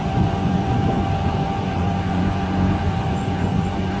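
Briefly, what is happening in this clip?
Concrete pump truck running steadily while pumping concrete through its boom, a constant engine drone with a steady hum.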